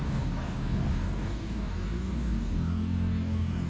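Nissan sedan's engine and aftermarket exhaust rumbling as the car pulls away at low revs, the note rising slightly midway and growing louder near the end.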